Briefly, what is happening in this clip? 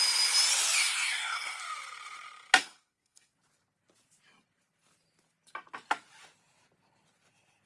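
Sliding compound miter saw starting and cutting through a wooden board.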